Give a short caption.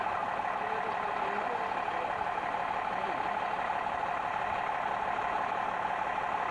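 Heavy vehicle engines running steadily in a truck yard.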